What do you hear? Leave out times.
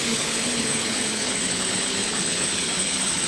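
Multi-turbocharged super stock diesel pulling tractor under full load on the sled.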